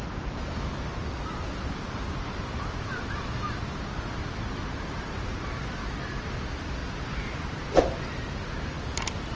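Steady low rumble of city traffic, with one short sharp sound about seven and a half seconds in and a couple of faint clicks near the end.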